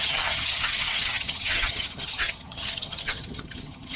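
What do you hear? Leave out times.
Thin clear plastic shrink wrap being pulled and torn off a bundle of sealed parts bags, crackling and crinkling, with the small plastic bags of bricks rustling as they are handled and spread out.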